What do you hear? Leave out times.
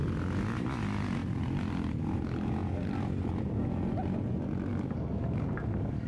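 Several dirt bike engines running as the bikes are ridden over rough off-road ground.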